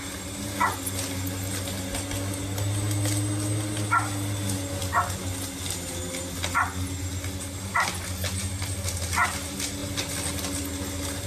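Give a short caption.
Corded electric lawn mower running steadily with an even motor hum while cutting thick grass.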